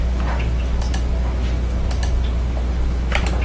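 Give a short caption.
Soft, irregular clicks of a computer mouse and keyboard, a dozen or so scattered taps, over a steady low hum.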